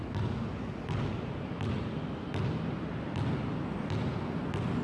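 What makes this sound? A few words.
basketball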